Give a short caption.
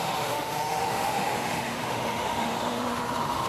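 Several small two-stroke pocket bike engines buzzing continuously at high revs. Their pitch rises and falls as the riders open and close the throttle.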